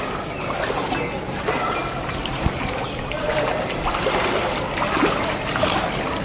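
Floodwater sloshing and swirling steadily around a person's legs as they wade through knee-deep water, with a couple of brief sharp knocks.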